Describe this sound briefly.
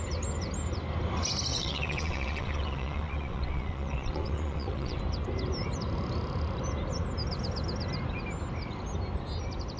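Small birds chirping and trilling in a faint dawn chorus over a steady low rumble.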